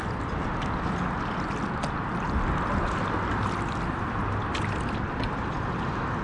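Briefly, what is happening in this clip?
Water sloshing and gurgling against a kayak's hull, a steady rush with a few small splashes.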